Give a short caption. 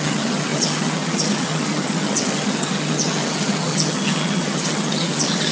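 Wild birds calling.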